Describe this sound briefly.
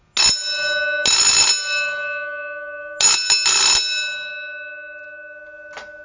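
Restored circa-1907 Faraday electric fire bell ringing in short bursts, its clapper rapidly hammering the polished gong: a few brief rings.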